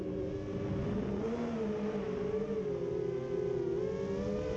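QAV210 racing quadcopter on a 4S battery, its brushless motors and propellers whining with a pitch that rises and dips as the throttle changes.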